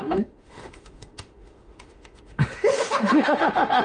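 A few faint clicks and a scrape from a kitchen knife drawn through a manual knife sharpener, then men burst out laughing about two and a half seconds in.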